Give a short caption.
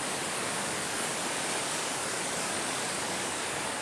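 Fast mountain river rushing over boulders: a steady, even rush of whitewater.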